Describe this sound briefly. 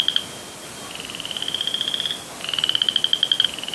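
Frogs calling in a steady chorus.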